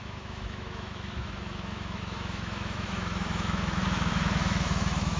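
A motorcycle riding past, its engine growing louder to a peak about four and a half seconds in and then easing off.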